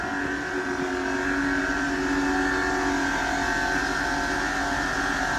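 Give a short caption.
Avgas fuel truck's pumping system running steadily while circulating fuel: a constant mechanical hum with a higher whine.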